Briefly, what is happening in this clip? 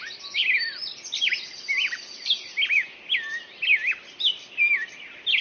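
A chorus of songbirds singing and chirping, dense quick chirps and sweeping notes overlapping throughout.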